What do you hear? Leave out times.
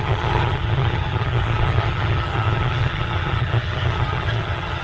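Diesel engine of a big articulated four-wheel-drive tractor running steadily.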